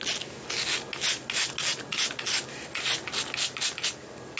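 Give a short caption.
Five-blade cartridge razor scraping through stubble and shaving cream in short strokes.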